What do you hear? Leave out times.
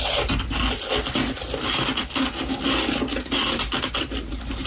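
Freezer frost being bitten and chewed, many crisp crunches in quick succession.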